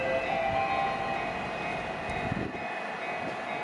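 JR East E231-series electric train pulling out of the station, its traction motors whining over rolling wheel noise and growing lighter as it moves away.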